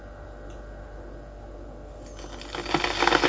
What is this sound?
Sound effects > Objects / House appliances
Electric kettle bought to boil, picked up, and used for tea
kettle, kitchen